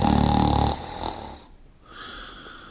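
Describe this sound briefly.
Shar Pei snoring in its sleep.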